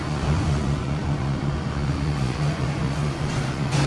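Steady low mechanical hum with a faint hiss behind it, the background drone of workshop machinery.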